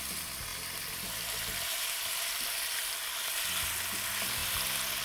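Cubes of lamb sizzling steadily in hot olive oil in a preheated cast-iron pot as they go in to be seared.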